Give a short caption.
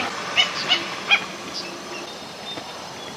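A flock of flamingos calling: several short, falling, goose-like honks.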